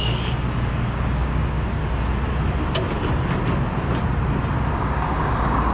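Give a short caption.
Diesel engines of John Deere track excavators running with a steady low drone.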